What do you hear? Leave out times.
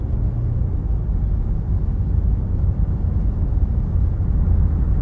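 Steady low rumble of a car driving at low speed, engine and tyre noise picked up by an onboard camera.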